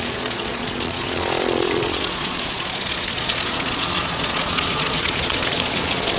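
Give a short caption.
Tiered stone fountain splashing.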